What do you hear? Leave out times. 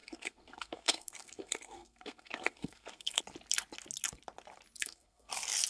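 Close-miked biting and chewing of crispy cheese-coated fried chicken: a dense run of sharp crunches throughout.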